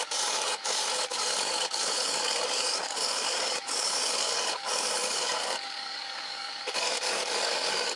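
Hand-held turning tool cutting a spinning wooden blank on a wood lathe: a continuous rasping hiss of shavings peeling off the wood. It eases off briefly a few times, longest about six or six seconds in.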